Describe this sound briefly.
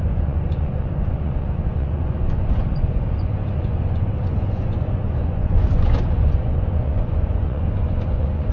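Volvo FH truck's diesel engine running steadily under way, with continuous road and tyre rumble. A few short, faint clicks are scattered throughout.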